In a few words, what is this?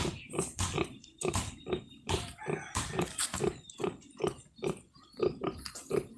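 pig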